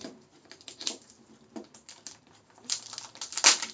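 Foil wrappers of several Kinder Joy eggs crinkling and tearing as they are unwrapped at once, a run of irregular sharp crackles, loudest a little before the end.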